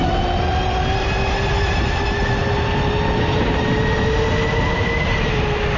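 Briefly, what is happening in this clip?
Go-kart's drive heard from onboard.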